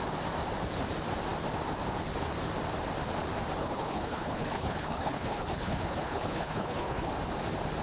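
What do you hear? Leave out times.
Aviat Husky A-1C in level cruise: the steady drone of its engine and propeller under a heavy rush of wind on the microphone, with a thin steady high tone over it.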